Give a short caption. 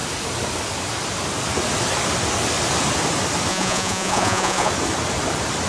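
Sea surf washing onto a rocky shore.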